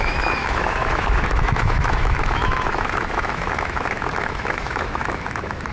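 Audience applauding, many hands clapping together, the applause slowly dying away.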